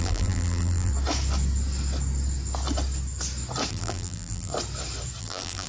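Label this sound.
harvesting sickle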